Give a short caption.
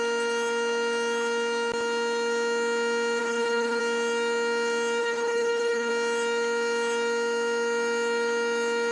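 Industrial woodworking jointer running with a loud, steady whine from its spinning cutterhead while wood slices are fed across it.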